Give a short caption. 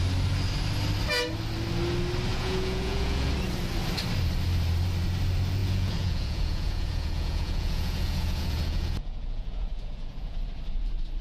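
Bus engine running with road noise as the bus drives.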